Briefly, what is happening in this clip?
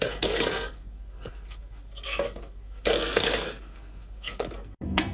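A stainless steel bowl clatters and scrapes on a wooden floor in irregular knocks and bursts.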